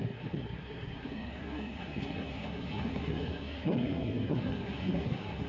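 Motorcycle engine running steadily while riding over a rough dirt track, with short louder jolts near the start and about three and a half seconds in.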